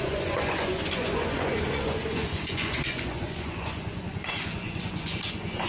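Small metal bolts clinking as they are picked up and handled by hand, a handful of sharp clinks in the second half.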